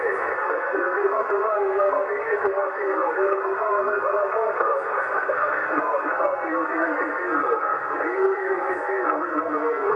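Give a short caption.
Voices of other CB operators received on upper sideband through a Yaesu FT-450 transceiver's loudspeaker. The speech comes through thin and narrow, as single-sideband radio does.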